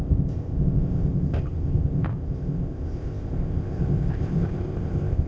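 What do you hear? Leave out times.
Steady low rumble of a bicycle rolling slowly uphill over cobblestones, heard through a bike-mounted action camera that picks up the jolting.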